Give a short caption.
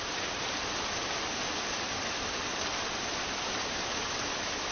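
Steady rain falling, an even hiss with a few sharper drop ticks now and then.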